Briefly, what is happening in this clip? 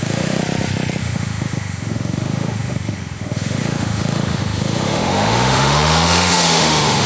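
Romet Ogar 202 moped's 50 cc four-stroke engine running through an aftermarket Akrapovič silencer on a custom elbow pipe.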